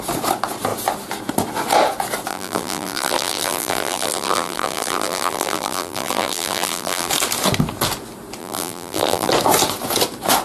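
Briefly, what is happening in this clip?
Hands unboxing a camera: cardboard boxes sliding and tapping, and packaging and plastic accessory bags rustling and crinkling in irregular bursts with sharp clicks.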